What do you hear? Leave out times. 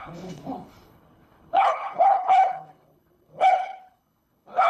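A dog barking repeatedly: short, sharp barks, some single and one quick run of four, with pauses between.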